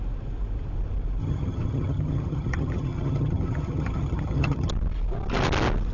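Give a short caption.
Car dash-cam audio: a loud low rumble of engine and road noise starts suddenly.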